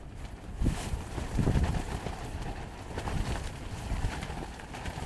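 Storm wind gusting against a nylon dome tent, the tent fabric flapping and snapping, with wind buffeting the microphone in heavy low rumbles that are strongest about one and a half seconds in.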